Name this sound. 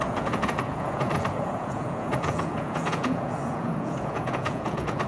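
miniature train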